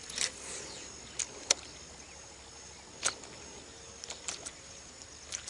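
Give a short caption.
Surface fishing lure being twitched across calm water, giving small intermittent splashes and sloshes.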